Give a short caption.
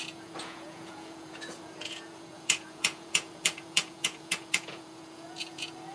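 Hand hammer striking hot steel on an anvil. A few spaced blows.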